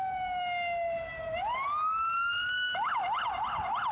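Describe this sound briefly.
Fire apparatus sirens on an emergency response.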